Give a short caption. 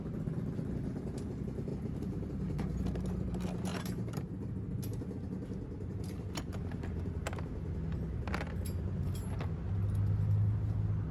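Small brass espresso-machine fittings and valve parts clinking against each other and the plastic tray as they are handled, in scattered sharp clicks. A steady low engine hum runs underneath.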